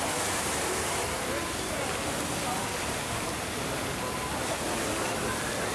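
Steady rush of water with scattered crowd chatter in an amusement park.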